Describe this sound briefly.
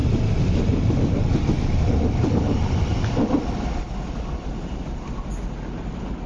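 MTR East Rail Line R-train electric multiple unit running past a station platform: a steady rumble of wheels on the track.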